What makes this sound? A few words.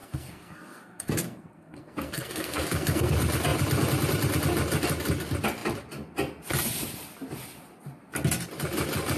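sewing machine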